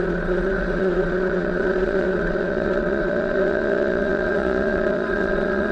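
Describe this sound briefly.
Motorcycle engine running steadily at highway cruising speed.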